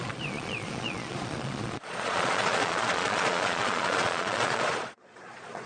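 Water pouring over rocks in a small waterfall: a loud, even splashing rush that cuts in about one and a half seconds in and stops abruptly about three seconds later. Before it comes a softer outdoor background with three short bird chirps, and after it the quieter flow of a rocky stream.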